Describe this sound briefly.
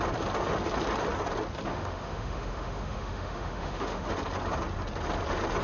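Rain falling on a Honda Brio hatchback's roof and windscreen, heard from inside the car, over a steady low rumble of engine and road.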